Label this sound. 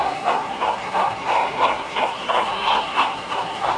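model train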